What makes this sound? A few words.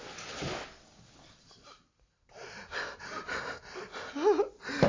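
breathing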